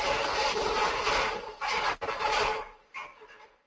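Elevator car run at full speed down the shaft into the pit buffer during a five-year buffer test, its safeties jumpered out. It makes a loud rushing, rattling crash with a steady whine in it and a sharp knock about two seconds in, then dies away near the end. It sounds really bad.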